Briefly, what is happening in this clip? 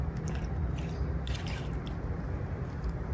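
Wooden spoon scooping chopped cucumber-and-tomato salad from a bowl: soft wet squishes and a few light clicks of spoon against bowl, over a steady low rumble.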